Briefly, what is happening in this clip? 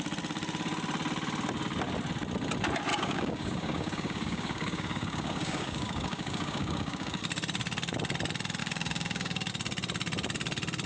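Small long-tail boat engine running steadily, with a few light knocks over it.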